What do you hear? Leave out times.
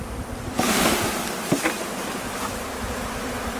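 Honeybee swarm buzzing as it is shaken off a leafy branch into a wooden hive box.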